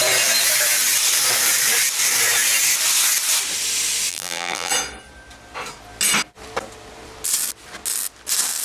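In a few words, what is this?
angle grinder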